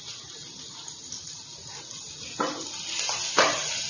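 A lump of butter sizzling quietly as it starts to melt in a hot ceramic-coated frying pan, a steady high hiss. A few soft knocks in the second half as the pan is shifted.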